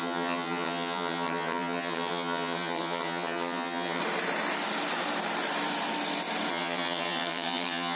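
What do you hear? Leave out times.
Massey Ferguson 2635 tractor running steadily under load, driving a super seeder whose rotary tiller churns maize stubble and soil as it sows wheat in the same pass.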